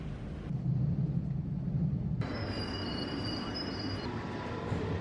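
London Underground train running with a steady low rumble, then high-pitched wheel squeal about two and a half seconds in that stops short of the end.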